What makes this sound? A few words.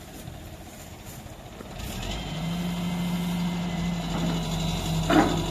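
diesel engine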